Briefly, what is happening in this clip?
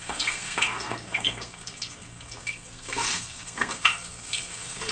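Cooking oil heating in a wok, crackling and popping densely as moisture in it boils off.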